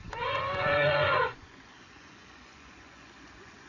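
Elephant trumpeting: one loud call of about a second shortly after the start, arching slightly in pitch and trailing off in a short, softer tail.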